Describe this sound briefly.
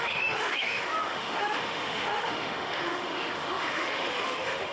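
A common guillemot breeding colony calling: many birds' harsh, wavering calls overlapping in a continuous din.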